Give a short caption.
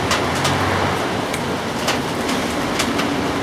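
Steady rain falling, a constant hiss with frequent sharp, irregular ticks of drops striking a nearby surface.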